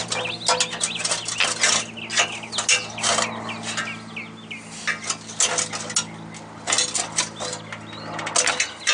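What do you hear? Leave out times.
Irregular metallic clinks, taps and rattles as a Mk2 VW's steel core support is handled and worked at by hand where its welds have been cut.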